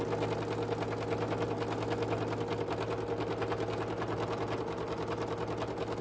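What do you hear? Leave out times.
Domestic sewing machine running steadily at speed through free-motion stitching, the needle going up and down in a rapid, even run without stopping.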